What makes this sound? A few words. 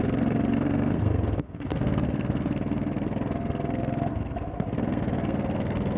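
motorcycle engine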